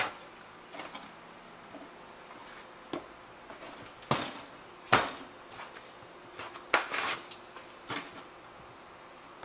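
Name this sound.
kitchen utensils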